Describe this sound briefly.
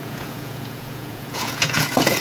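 Metal chain bracelets jangling as they are handled and laid down on a hard tray.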